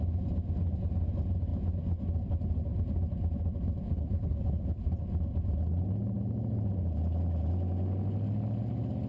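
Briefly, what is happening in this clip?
Blueprint Engines 540 cubic-inch big-block Chevy V8 running while the truck drives, heard from under the frame close to the exhaust pipes, with road noise.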